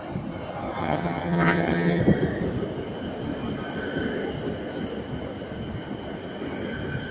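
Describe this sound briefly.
Siemens electric multiple unit train arriving and slowing along the platform.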